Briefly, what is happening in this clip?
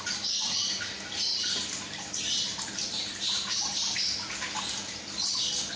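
Water dripping and trickling in irregular little splashes over a steady low hum.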